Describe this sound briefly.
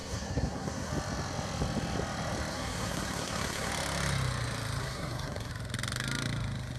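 Quad bike (ATV) engine running as the quad climbs a sand dune and draws near, under heavy wind rumble on the microphone.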